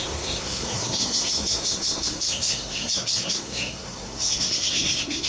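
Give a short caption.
Baya weaver birds singing: a dense, rapid, high-pitched chatter in long stretches that fade and come back several times, with a few short whistled notes.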